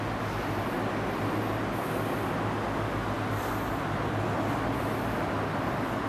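Steady room noise: a constant low hum with an even hiss underneath, unchanging throughout.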